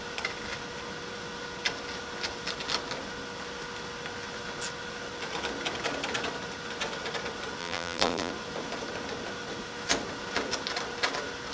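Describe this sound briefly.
A blade or cutting tool scratching and clicking as it cuts a hole in the ultralight's wing covering, sped up so the small cutting sounds come fast and irregularly over a faint steady hum.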